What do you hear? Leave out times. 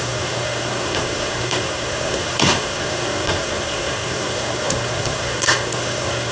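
Scattered light clicks and taps of a plastic pry tool and fingertips on a Nexus 4 phone's opened back as the battery connector is pried up.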